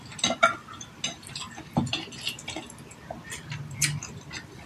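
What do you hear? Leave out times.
Close-up eating of instant noodles with chopsticks: faint chewing and slurping, broken by many short, irregular clicks and smacks.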